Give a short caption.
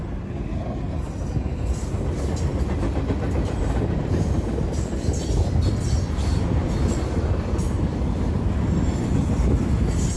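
Norfolk Southern freight train rolling past at close range: a heavy, steady rumble of locomotives and freight cars, with clacking and clanking wheels over the rails. It grows louder toward the latter part.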